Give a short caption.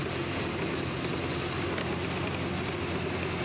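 Road vehicle engine running steadily with road noise.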